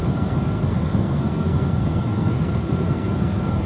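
Steady cabin roar of a Boeing 777-200 airliner on descent, its engines and the rushing airflow heard from a window seat beside the engine, with a faint steady high whine over it.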